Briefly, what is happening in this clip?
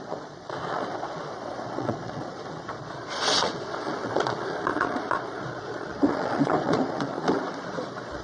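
Scattered small clicks and rustles of papers being handled on a map table, over the steady hiss of an old film soundtrack.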